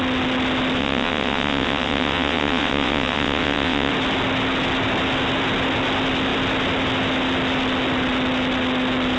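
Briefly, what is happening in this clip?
Parkzone T-28 Trojan RC plane's brushless electric motor and propeller in flight, a steady whine over heavy rushing airflow noise. It is loud and overdriven on the onboard camera's microphone.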